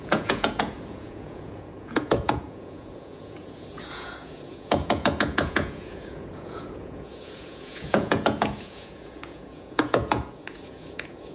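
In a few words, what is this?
clicking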